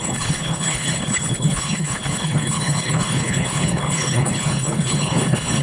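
Puja bells ringing and clanging without a break, a steady metallic din with high ringing tones over a low hum.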